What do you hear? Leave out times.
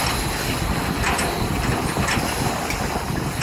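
Car tyres rumbling and crunching over a dry dirt track, with the heavily loaded car trailer behind rattling and knocking over the bumps.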